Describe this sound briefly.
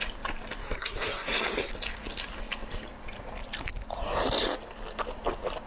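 Close-miked eating sounds: wet chewing and biting of soft, broth-soaked oden fish cake.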